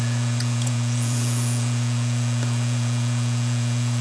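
Steady low electrical hum: one low tone with a fainter one an octave above, unchanging throughout.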